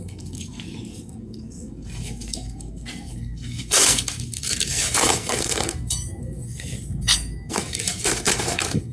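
Clinks and knocks of a small glass-faced solar panel with an aluminium frame being handled and set down against a wall. The loudest knock comes about four seconds in, with a run of lighter clinks near the end.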